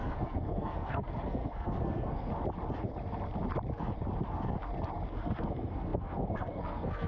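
Dishwasher in its wash cycle, heard from inside the tub: spray arms throwing water that splashes and drums against the racks, a plate of food and the camera itself, over the steady hum of the wash pump. A dense, continuous rush with constant irregular splashes.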